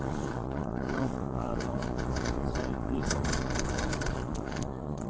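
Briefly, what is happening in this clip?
Steady vehicle running noise inside a police patrol car.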